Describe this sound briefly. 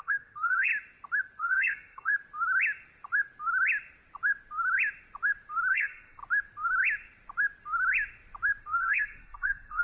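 Eastern whip-poor-will singing its name, the whistled three-part 'whip-poor-will' phrase with a sharply rising last note, repeated over and over without a break.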